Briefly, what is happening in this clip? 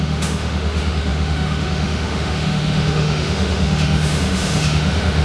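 A freight train rolling slowly past close by, diesel locomotives running with a steady low drone that grows louder as they come alongside, and a faint squeal of wheels on the rail.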